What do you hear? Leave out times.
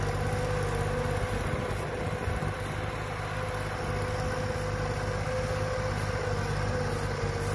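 Small diesel farm tractor engine running hard under load while pulling a heavily loaded trailer through soft, muddy field ground.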